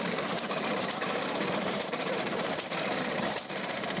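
1897 Léon Bollée tricar's 640cc single-cylinder engine running as the machine moves slowly off, with a fast, even mechanical beat.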